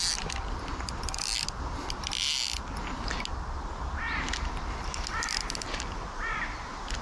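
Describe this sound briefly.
Spinning reel's loosely set drag buzzing in short bursts and the reel ticking as a hooked carp pulls against the line.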